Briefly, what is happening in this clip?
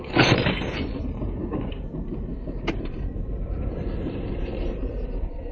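Jeep Wrangler Rubicon engine and drivetrain running steadily as it crawls over a snowy trail, heard from inside the cabin.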